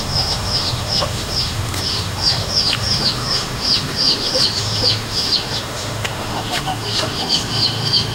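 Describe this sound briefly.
Chick peeping.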